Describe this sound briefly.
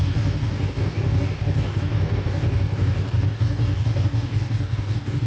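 Ducati Panigale V2's 955 cc L-twin running loud through an aftermarket exhaust.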